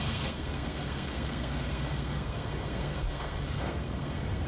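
Commercial wok cooking: a hissing sizzle at first, then a steady rushing hum of a wok burner and kitchen extraction, with a small knock partway and a short high clink near the end.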